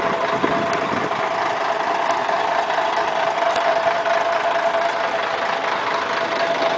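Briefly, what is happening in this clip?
Volvo B10M articulated bus's 340 hp diesel engine running at low revs while the bus is manoeuvred slowly, with a steady mid-pitched whine over the engine noise.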